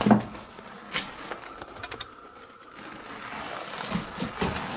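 Footsteps and handling knocks as someone walks through a debris-strewn room. There is a louder thump about a third of a second in, a quieter stretch, then several short scuffs and knocks near the end.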